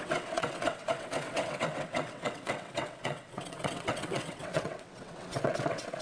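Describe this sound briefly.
Wire balloon whisk beating whipping cream by hand in a glass bowl: rapid, steady clicking and scraping of the wires against the glass.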